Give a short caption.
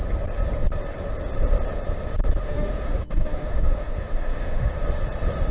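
Low, steady rumble and hum of the cruise ship Viking Polaris under way close by, mixed with wind buffeting the microphone.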